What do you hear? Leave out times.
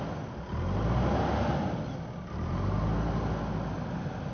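Diesel engine of a JCB 3DX backhoe loader running under load as it pushes soil.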